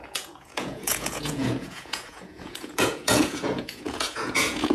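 Spoons clinking and scraping on plates of food, a run of sharp clicks with the loudest pair about three seconds in.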